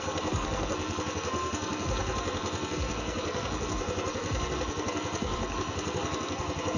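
Single-cylinder air-cooled motorcycle engine idling steadily with an even, fast pulse. It is running normally with a transparent spark plug cap fitted.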